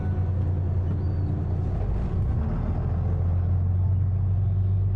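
Lobster boat's engine running with a steady low drone; its low note shifts slightly about two seconds in.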